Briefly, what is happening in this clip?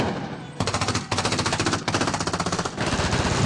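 Sustained automatic gunfire: many rapid shots from several weapons, nearly continuous.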